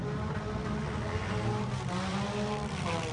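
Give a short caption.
Several demolition derby car engines running and revving together, their pitches rising and falling over one another above a steady low engine drone.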